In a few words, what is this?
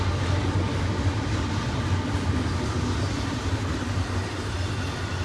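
freight train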